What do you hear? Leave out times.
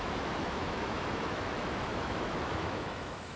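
Steady rushing of a fast whitewater mountain creek.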